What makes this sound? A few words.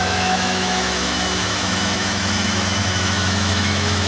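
router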